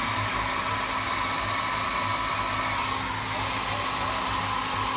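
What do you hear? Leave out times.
Handheld electric hair dryer blowing steadily, a constant rushing whine, aimed at a blown-sugar balloon to cool and set the sugar.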